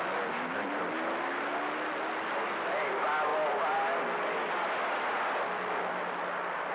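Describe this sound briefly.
CB radio receiver on channel 28 (27.285 MHz) picking up weak skip transmissions.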